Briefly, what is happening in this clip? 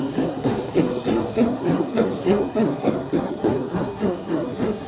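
BR Standard Class 4 2-6-4 tank engine No. 80135 working a train.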